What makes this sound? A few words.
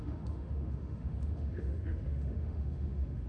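singing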